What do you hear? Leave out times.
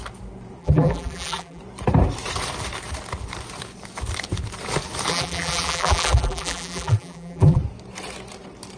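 Plastic produce bags and plastic-wrapped foam trays crinkling as they are handled, with irregular knocks as groceries are set down on the countertop.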